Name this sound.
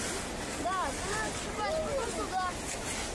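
voice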